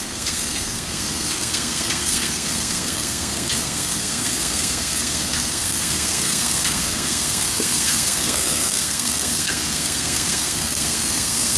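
Ribeye steak sizzling steadily on a hot Pit Boss flat-top griddle as its fat renders out, with a few faint pops now and then.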